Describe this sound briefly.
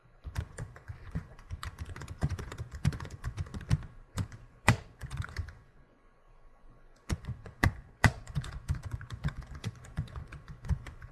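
Computer keyboard typing in quick runs of keystrokes broken by short pauses, with a few sharper, louder single key strokes standing out.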